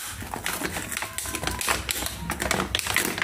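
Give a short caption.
Clear plastic packaging crinkling and rustling as hands pull it off a carded toy accessory set, an irregular crackle with a couple of short pauses.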